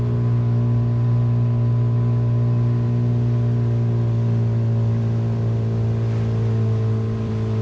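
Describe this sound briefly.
A boat engine running at a steady low drone, over the rushing hiss of a waterfall.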